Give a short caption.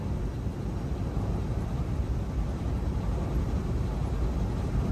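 Steady low rumble of a semi-truck's engine and tyres on the road, heard from inside the cab while driving.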